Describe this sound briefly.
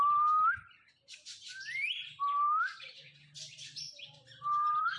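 Indian ringneck parakeet calling.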